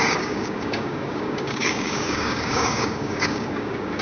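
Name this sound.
paper cutting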